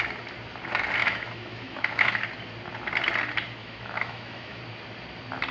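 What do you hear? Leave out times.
Soaked chickpeas poured in batches into a plastic Kenwood food processor bowl, clattering against the plastic.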